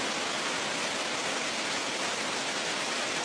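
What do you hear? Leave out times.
Heavy tropical rain pouring steadily onto garden foliage and wet ground: a dense, even hiss.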